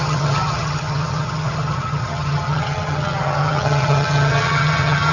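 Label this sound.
fan boat motor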